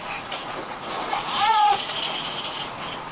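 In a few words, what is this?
animal call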